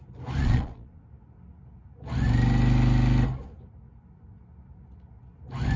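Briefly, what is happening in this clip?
Juki sewing machine stitching fabric in short runs.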